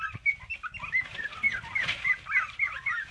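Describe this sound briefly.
A litter of young puppies squeaking and whimpering together, many short chirps overlapping without a break.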